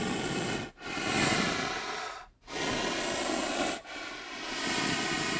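Rhinoceros breathing out through its nostrils: four long, hissing breaths, each a second or more, with a faint whistle in them.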